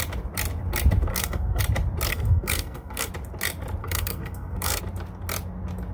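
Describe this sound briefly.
Ratcheting screwdriver with a T15 Torx bit clicking as a screw is backed out.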